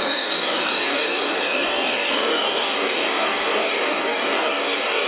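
Lionel O-scale model trains running on the track: a loud, steady rolling rumble of wheels and motors, with a faint high whine that slowly rises in pitch.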